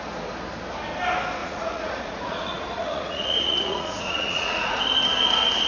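Indistinct voices murmuring in a large hall, with a steady high-pitched tone setting in a little past halfway.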